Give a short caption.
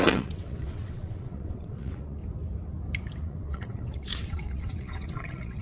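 Water sloshing, dripping and splashing as a plastic gold pan of muddy concentrate is dipped and worked in a tub of water, panning it down.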